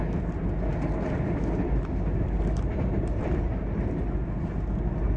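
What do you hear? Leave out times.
Express train coach running at speed, heard from inside at the window: a steady, loud rumble of wheels on rail with irregular sharp clicks from the wheels passing over joints and points.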